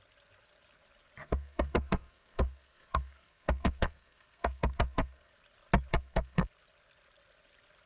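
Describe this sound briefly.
Great spotted woodpecker pecking at a fallen dead branch.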